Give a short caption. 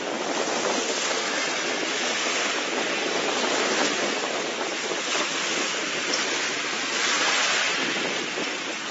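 Wind blowing across the microphone: a steady rushing that swells and eases in gusts.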